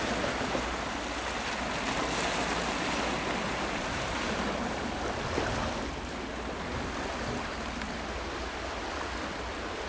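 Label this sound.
ocean waves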